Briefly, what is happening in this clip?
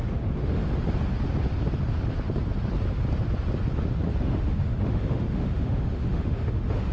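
Steady driving noise from a moving car: wind buffeting the microphone over road and tyre noise, mostly deep and even throughout.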